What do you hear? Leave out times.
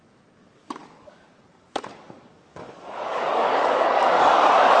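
Tennis balls struck by rackets in a grass-court rally.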